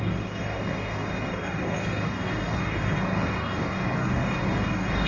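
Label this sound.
tractor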